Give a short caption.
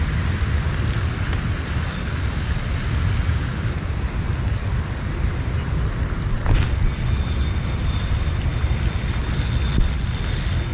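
Wind buffeting the microphone in a steady rumble while a spinning fishing reel is cranked, with a few sharp clicks.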